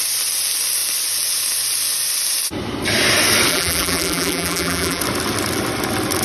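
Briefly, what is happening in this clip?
Frying sizzle.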